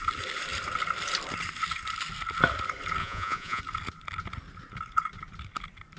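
Avalanche snow rushing and hissing over a helmet-mounted action camera's microphone as the rider is carried down in the slide, with a thin steady whine running through the noise. It dies away near the end as the slide comes to rest.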